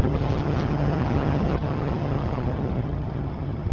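Wind buffeting the microphone over the road noise of a moving vehicle, fading out steadily through the second half.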